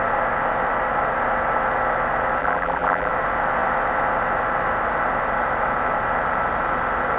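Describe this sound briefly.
Resurfacing machine's spinning cutter head taking a pass across the aluminium deck face of a ZAZ Tavria cylinder head, making a steady whine of several tones over a hiss. This is a flattening pass after the coolant passages were built up with argon (TIG) welding.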